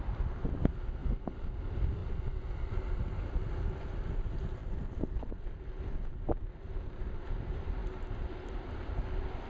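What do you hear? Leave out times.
Wind rushing over the microphone of a moving bicycle's camera: a steady low rumble.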